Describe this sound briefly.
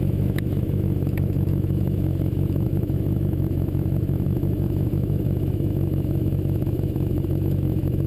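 Honda CB1000R's inline-four engine idling steadily.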